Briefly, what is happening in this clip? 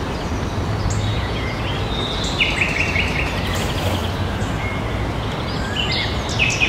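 A nightingale and other songbirds singing in a run of short, varied phrases and trills, over a steady background hiss.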